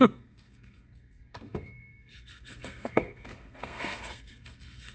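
Vinyl record jackets being handled while a box of new records is unpacked: soft sliding rubs and a few light taps and clicks.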